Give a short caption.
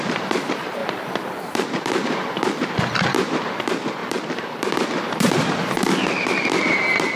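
Fireworks display: a steady barrage of bangs and cracks from rising comets and bursting aerial shells.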